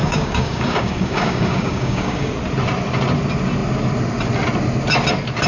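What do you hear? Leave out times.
Hydraulic breaker on a Caterpillar 320D excavator hammering concrete in a rapid, steady stream of blows, over the excavator's diesel engine under load.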